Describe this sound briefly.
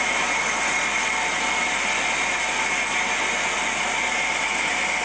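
Cosen R-250NC automatic horizontal bandsaw running in its auto cycle, the blade cutting down through a piece of 2x2 timber: a steady running noise.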